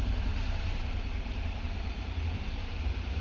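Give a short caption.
Honda NC750X's parallel-twin engine idling steadily.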